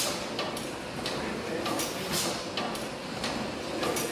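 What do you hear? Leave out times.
1914 Richard Hornsby twin-cylinder gas engine running, its valve gear and crank giving a regular beat of sharp clicks and knocks over a steady mechanical clatter.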